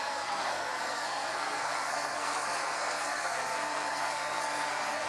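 A vehicle engine running steadily, with an even noisy hum and a faint steady tone through it.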